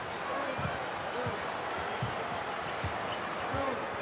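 A basketball dribbled on a hardwood court, about five low bounces roughly three-quarters of a second apart, over a steady arena crowd murmur.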